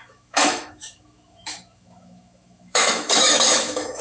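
Metal pressure cooker lid being set on and closed onto the cooker: a sharp clank about half a second in, then a longer run of metal clattering and knocking near the end as the lid is fitted.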